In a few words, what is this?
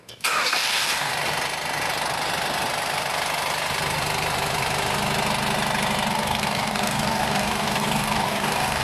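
diesel engine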